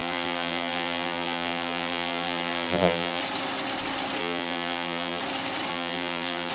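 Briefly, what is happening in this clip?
Steady hum of a small motor.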